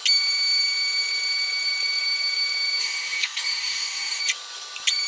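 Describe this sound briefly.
Stepper motor driving a GT2 belt and 3D-printed pulley to run the plunge router base up its pillars, giving a steady high-pitched whine of several tones. The whine cuts out and restarts a few times.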